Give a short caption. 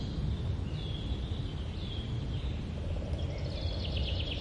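Small birds chirping, faint: many quick high chirps in close succession, over a low background hum.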